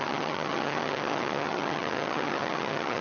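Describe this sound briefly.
Steady rushing water from the canyon below, an even hiss-like roar with no distinct events.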